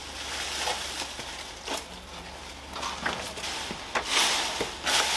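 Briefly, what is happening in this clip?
Irregular rustling and crunching of cut ivy stems and leaves being gathered up by hand.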